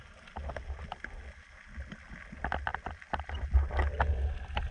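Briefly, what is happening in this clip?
Underwater sound picked up by a submerged camera while spearfishing: water rushing and sloshing past the camera in swells.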